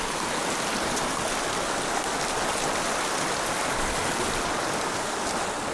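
Shallow mountain creek rushing over rocks in a riffle: a steady wash of running water, with a few faint, sharp splashes.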